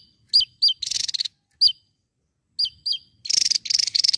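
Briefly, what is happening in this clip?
Javan tesia singing.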